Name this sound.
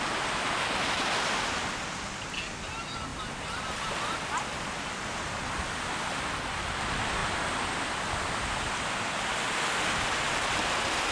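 ocean waves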